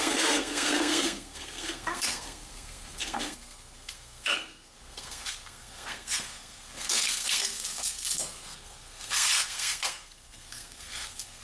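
Thin sheet metal sliding, scraping and rattling as it is positioned and clamped in a homemade angle-iron sheet-metal brake. Scattered metal clanks, with a sharp knock about four and a half seconds in.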